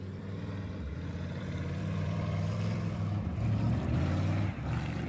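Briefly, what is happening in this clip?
Chevrolet 350 V8 of a 1972 Chevy pickup running as the truck drives across a field, growing steadily louder as it comes close and passes.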